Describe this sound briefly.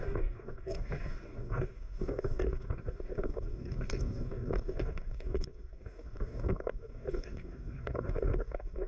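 River water splashing and sloshing in many quick, irregular strokes.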